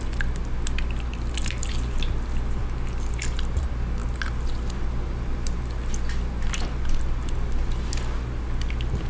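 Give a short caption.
Clear orange slime being squeezed and kneaded in the hands, giving a steady stream of wet, sticky clicks and pops.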